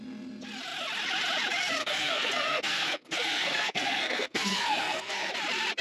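Small right-angle die grinder grinding down a weld seam on a sheet-steel wheel tub: a harsh hissing whine that starts about half a second in and cuts out briefly several times.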